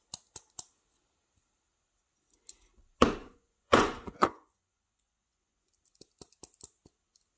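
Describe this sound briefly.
Small metal challenge-lock cylinder being worked with a thin tool to free a stuck rod that holds the core.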